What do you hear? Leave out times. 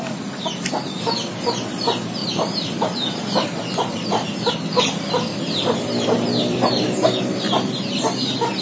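Chickens clucking, with many quick, high, falling chirps mixed in throughout.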